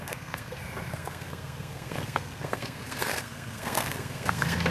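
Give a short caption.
Lifted Toyota Tacoma pickup crawling down a granite slab in four-wheel-drive low range. The low engine rumble rises and falls with the throttle and grows louder as the truck comes closer, with scattered clicks and crunches of tyres on rock.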